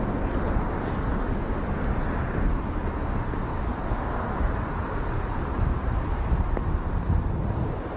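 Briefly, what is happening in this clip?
Steady road traffic noise from a multi-lane city street, with a constant low rumble.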